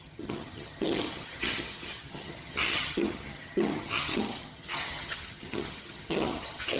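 Footsteps on a hard floor, about two steps a second, as someone walks across an empty room.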